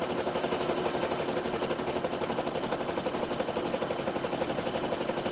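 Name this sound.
sewing machine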